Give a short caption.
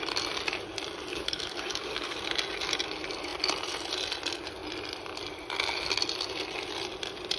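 Chulucanas white 'porcelain' cocoa beans tumbling in a cocoa-bean roaster's pan, swept round by its metal stirring paddle during a gentle 120 °C roast: a steady, dense clatter of small clicks, rolling like pebbles on a beach.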